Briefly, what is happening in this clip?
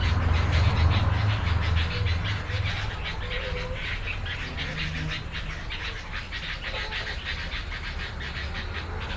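Common bulbuls calling faintly with short whistled notes, over a dense, steady, rapid ticking chorus and a low rumble.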